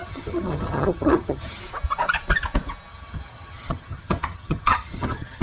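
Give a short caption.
A hand squeegee scraping and squeaking over wet paint protection film on a truck hood in short, irregular strokes, pressing the film's edge down.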